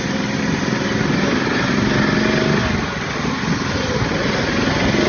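Small engine of an off-road buggy running steadily while driving along a dirt trail, dipping briefly in loudness a little after the middle.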